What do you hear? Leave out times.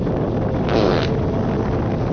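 Steady wind rushing over the microphone of a moving camera.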